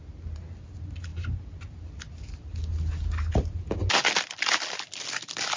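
A few faint light taps, then from about three and a half seconds in loud crinkling of a clear plastic bag of packaged diamond painting drills being handled.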